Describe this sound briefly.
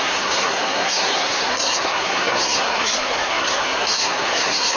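A waterfall rushes steadily.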